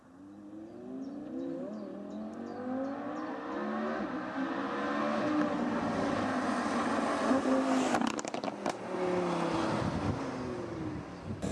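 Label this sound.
sports car engine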